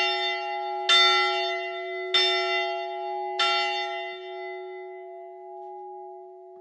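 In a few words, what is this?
church bell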